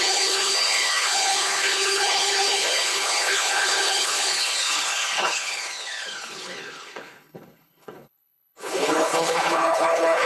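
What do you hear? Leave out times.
Handheld electric router running steadily as it cuts along a pine strip.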